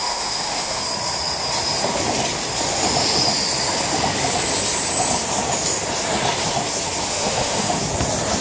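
Electric commuter train passing close by, the wheels on the rails building in loudness as it goes past, with thin high-pitched squeals from the wheels now and then. The sound cuts off abruptly near the end.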